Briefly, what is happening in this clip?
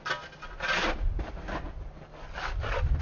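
Snow shovel digging into packed, crusty snow.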